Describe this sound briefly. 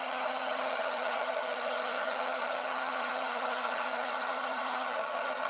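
Steady electric whine of an RC model's hydraulic pump running, several even tones over a hiss that holds constant without a break.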